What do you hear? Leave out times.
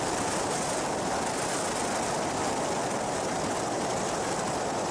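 Engine and pusher propeller of an ultralight flying boat running steadily under power, mixed with a constant rush of wind over the camera.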